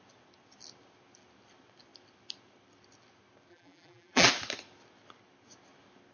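Raw spinach leaves being chewed and handled close up: scattered small crisp crackles, with one loud burst of crackling about four seconds in.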